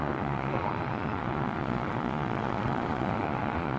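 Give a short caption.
Spirit Airlines Airbus A320-family jet on final approach with landing gear down.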